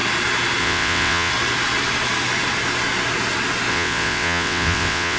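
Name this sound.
hair dryer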